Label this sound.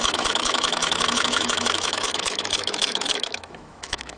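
sewing machine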